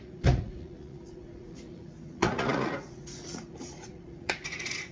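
Kitchen handling noises: a sharp knock, then a heavier thump half a second later. About two seconds in comes a scraping rustle, followed near the end by a click and a short rattle as a plastic cornstarch container is handled and its lid opened.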